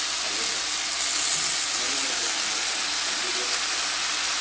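Beef tibs with onion, green pepper and tomato sizzling in a hot frying pan: a steady hiss.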